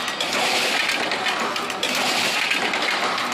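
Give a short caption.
Heidelberg GTP (Windmill) platen press running.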